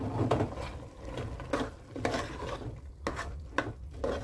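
Spoon stirring and scraping around a pressure-cooker pot as ground masala and a little water are mixed into sizzling mutton, in irregular strokes about two a second.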